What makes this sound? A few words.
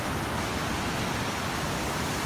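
rushing water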